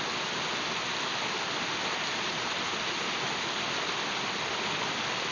The sound of a small water fall coming down the rocks here. Funny stereo effects by moving my head.
international sound scapes - topographic field recordings and social ambiences